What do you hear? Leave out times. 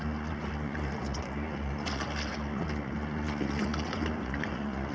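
Water sloshing against the hulls of a Hobie sailing kayak moving through choppy water, with wind on the microphone and a steady low hum underneath.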